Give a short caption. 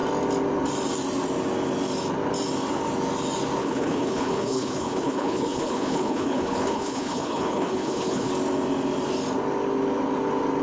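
Motor-driven grinding wheel running with a steady hum while a planer blade is held against it and sharpened, the grinding giving a hissing scrape.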